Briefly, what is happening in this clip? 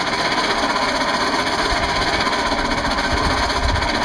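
Forge blower running steadily, forcing air up through the smoking coal fire being lit.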